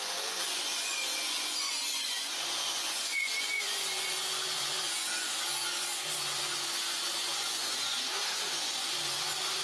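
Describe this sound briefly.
Chicago Electric angle grinder with a cut-off wheel cutting steel square tubing, its motor pitch wavering as the wheel bites.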